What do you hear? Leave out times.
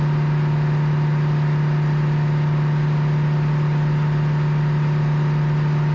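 Belt-driven circular sawmill running steadily: a loud, unchanging machine drone with a strong deep hum from the power unit and drive turning the big blade.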